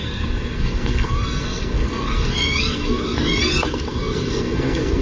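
A bird calling with a series of short rising whistles, several in quick runs, over low water and paddle noise; a single sharp knock sounds about four seconds in.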